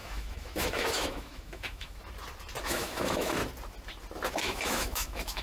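Footsteps crunching and scraping over broken glass and rubble, a few irregular steps in an echoey small concrete tunnel.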